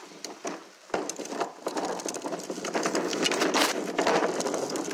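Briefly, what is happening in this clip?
Heavy rain falling around and onto a phone, a dense steady hiss dotted with crackling drop hits.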